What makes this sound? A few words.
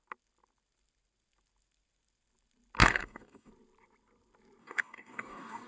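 speargun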